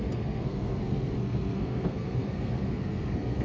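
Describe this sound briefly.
Airbus A321neo engine and airflow noise heard from inside the cabin during takeoff: a loud, steady low rumble.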